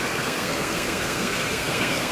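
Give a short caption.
Steady rush of water falling from a waterfall.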